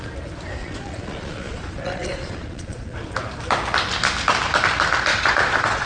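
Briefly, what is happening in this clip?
Horse's hoofbeats on soft arena dirt during a reining run, with faint voices in the background.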